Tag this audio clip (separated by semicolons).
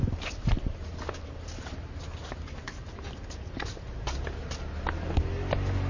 Complex; Humans; Walking